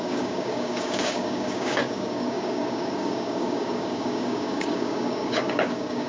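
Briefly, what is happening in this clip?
Hands mixing and working soft dough in a stainless steel bowl, the bowl knocking on the wooden tabletop.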